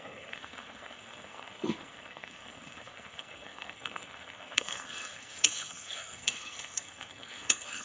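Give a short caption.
Vegetables simmering in water in a karai.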